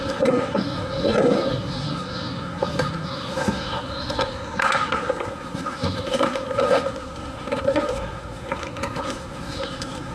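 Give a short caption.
Scattered, irregular clicks and knocks of a Daewoo Matiz's plastic air filter housing being lifted and handled.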